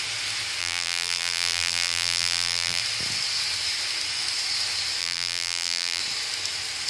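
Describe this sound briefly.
Model railway container freight wagons rolling past on the track.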